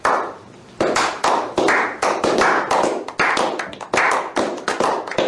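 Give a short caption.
A small group clapping hands in a slow clap.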